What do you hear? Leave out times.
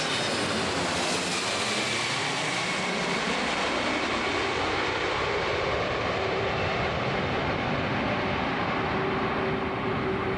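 Boeing 747-400 on final approach passing low overhead, its four turbofan engines giving a steady rumble with a high fan whine.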